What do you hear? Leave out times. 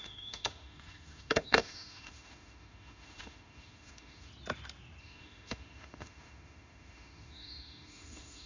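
Green wood being worked by hand.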